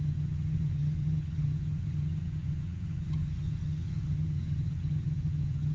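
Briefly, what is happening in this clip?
1948 Chrysler Town & Country's straight-eight engine idling steadily at an even pitch, heard from inside the cabin. A few faint clicks come and go over it.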